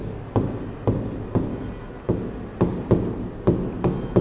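Chalk writing on a chalkboard: a series of short taps and scratches as letters are written, about two strokes a second.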